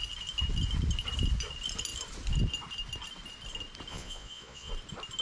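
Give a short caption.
A bird dog's collar bell jingling continuously as the dog runs, a bright ringing that flickers in strength.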